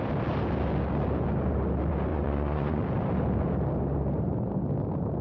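Long, loud explosion rumble: a continuous roar of noise with a heavy low end. Its upper part slowly dies away toward the end.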